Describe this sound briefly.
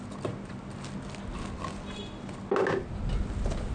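Wooden spreader scraping and tapping lightly on a jianbing griddle as egg is spread over the crepe.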